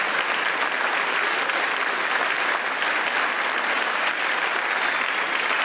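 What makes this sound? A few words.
applause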